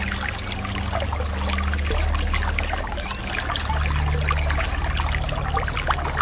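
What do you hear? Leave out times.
Steady rain, a dense patter of many separate drops splashing, over a low steady rumble.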